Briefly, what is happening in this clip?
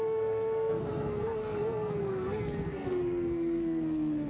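Yamaha YZF-R6 race bike's inline-four engine running at high revs, heard from on board over rushing wind.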